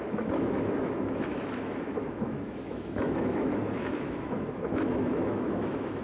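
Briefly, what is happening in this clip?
Distant fireworks salute shells fired from salute launcher vehicles, their many bursts overlapping into a continuous rolling rumble with only brief lulls.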